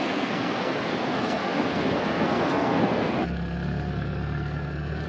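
Small waves washing up on a sandy beach, a steady rushing hiss; about three and a half seconds in it cuts to a steady low hum of a Toyota HiAce camper van's engine idling.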